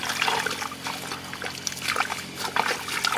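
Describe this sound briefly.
Hands working through shallow muddy water and wet mud: irregular sloshing and small splashes, with water trickling, as the mud is groped through by hand for fish.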